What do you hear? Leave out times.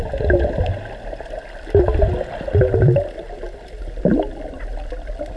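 Muffled water sloshing and bubbling around an underwater camera as the swimmer moves through the water, with irregular louder gushes and thumps.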